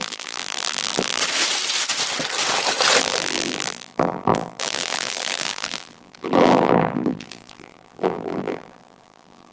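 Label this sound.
plastic wrapping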